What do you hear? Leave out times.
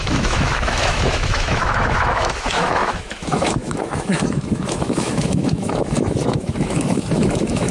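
Wind rushing over an action camera's microphone as a Vitus Sommet 29 full-suspension mountain bike descends a rocky trail fast: tyres rolling over loose stones and frequent clattering knocks from the bike on the rocks.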